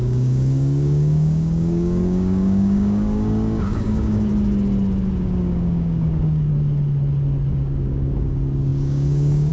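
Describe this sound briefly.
Mitsubishi Lancer Evolution VI GSR's turbocharged four-cylinder engine heard from inside the cabin.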